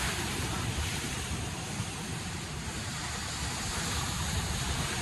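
Sea waves breaking and washing over shoreline rocks, with wind buffeting the microphone as a low rumble. A wave crashes at the start.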